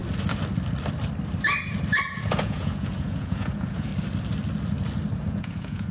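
Plastic bag crinkling as a package is unwrapped by hand, over a steady low engine rumble. About one and a half seconds in, two short high-pitched sounds half a second apart stand out as the loudest events.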